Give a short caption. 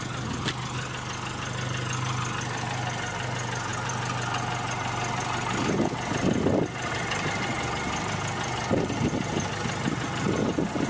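1959 Mercedes-Benz 190SL's 1.9-litre single-overhead-cam four-cylinder engine idling steadily.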